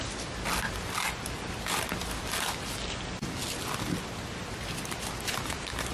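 Plastic cling film stretched over a glass food container crinkling and ticking in a few short, sharp bursts, then fainter light handling of the wrapped container.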